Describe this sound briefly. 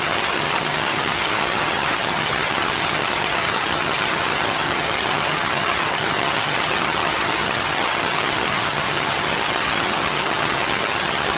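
Steady rain falling on vine leaves at night, an even, unbroken hiss that does not swell or ease.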